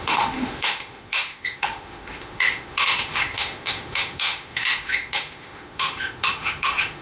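A spoon knocking and scraping inside a metal mug as thick sour cream is emptied into a bowl: a quick run of sharp metallic clinks, about three or four a second for most of the second half.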